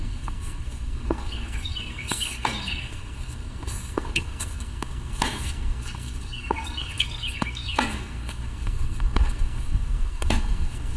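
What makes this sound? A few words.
tennis racket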